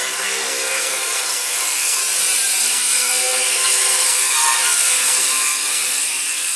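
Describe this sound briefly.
Angle grinder with its disc on the steel of a rolling shop shutter.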